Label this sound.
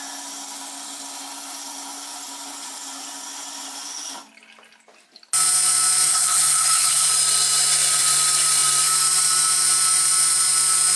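belt grinder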